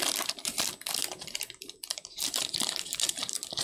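Foil wrapper of a Panini Prizm football card pack crinkling and tearing as hands rip it open. The sound comes as sharp crackles in bunches, loudest at the very start, with a lull of about a second in the middle before another bunch.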